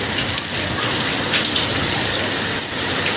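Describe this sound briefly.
Heavy rain pouring down, a steady dense hiss of rain hitting the ground.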